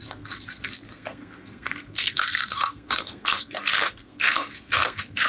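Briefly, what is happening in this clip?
Close-miked chewing of crunchy food.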